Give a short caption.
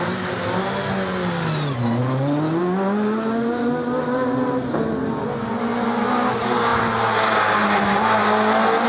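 Race car's engine driving a slalom course, pulling up through the revs and dropping back again and again as the driver accelerates and lifts off between gates.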